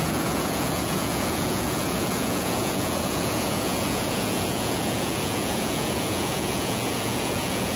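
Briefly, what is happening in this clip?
Fast mountain creek rushing and splashing over boulders in whitewater.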